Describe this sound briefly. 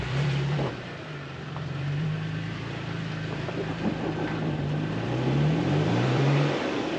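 Toyota 4x4 truck's engine pulling steadily on a steep rough track.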